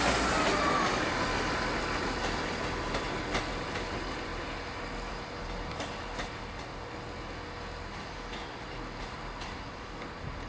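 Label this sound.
train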